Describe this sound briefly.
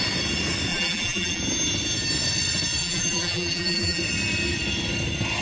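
Freight train tank cars rolling past at a grade crossing: rumbling wheels under a chorus of steady, high-pitched wheel squeal.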